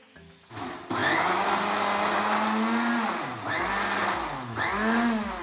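Electric mixer grinder starting about half a second in and running at full speed, grinding boiled beetroot and carrot pieces with coriander and mint leaves into a pulp. Its motor slows and picks up again twice along the way.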